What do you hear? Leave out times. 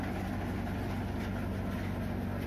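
Tractor-driven groundnut thresher running steadily while groundnut plants are fed in.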